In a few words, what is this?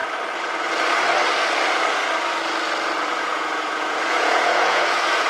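scooter engine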